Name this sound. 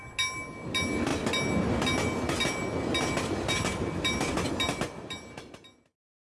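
train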